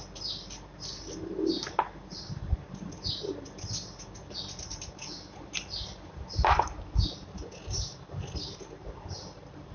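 Vegetable peeler scraping strips of skin off a red carrot in short repeated strokes, with a sharp tap about two-thirds of the way through.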